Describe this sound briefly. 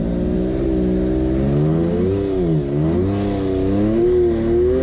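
Side-by-side UTV engine revving up and down as the throttle is feathered crawling over a rock obstacle.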